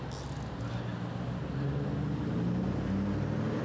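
Road traffic: a motor vehicle's engine running low as it passes, a little louder in the second half.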